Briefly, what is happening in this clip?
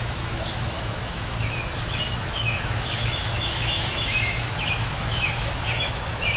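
Birds chirping over a steady low hum.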